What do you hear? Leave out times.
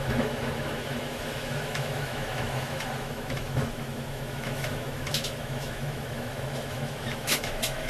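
Tram running along street track, heard from inside the driver's cab: a steady low hum with scattered light clicks.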